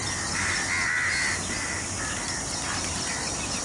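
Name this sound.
bird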